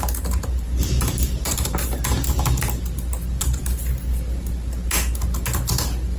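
Typing on a computer keyboard: quick, irregular key clicks that thin out to a few scattered taps about five and a half seconds in.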